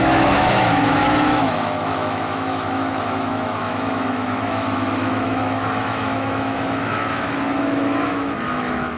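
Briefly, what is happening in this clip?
Two drag-race cars, a red COPO Camaro among them, running at the starting line.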